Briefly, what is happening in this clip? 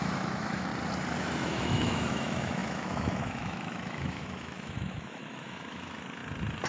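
Small 5 HP single-cylinder engine of a walk-behind mini tractor (power weeder) running steadily as the machine is driven and turned on the spot.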